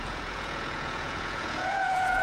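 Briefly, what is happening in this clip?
City street traffic.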